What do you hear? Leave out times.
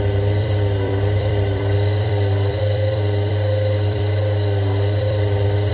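Electric motor running steadily with a small vulcanite grinding wheel on its shaft, giving a steady hum and a high whine.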